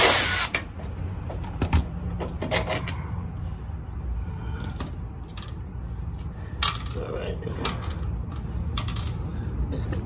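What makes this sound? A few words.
power ratchet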